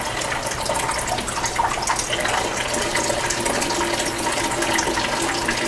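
Water trickling and dripping steadily from a Kalk King kalkwasser doser's top-off line into the aquarium, faint, with a faint steady hum underneath. The float switch is held on, so the doser keeps delivering water continuously toward its 300 ml safety limit.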